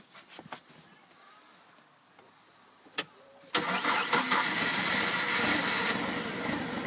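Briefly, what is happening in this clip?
Bayliner Capri's Ford 2.3-litre (Pinto) four-cylinder sterndrive engine started on the key.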